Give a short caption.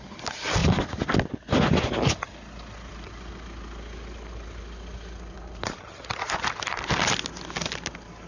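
Handling noise from a tablet being put away while it is still recording: rustling, scraping and knocking against the device and microphone.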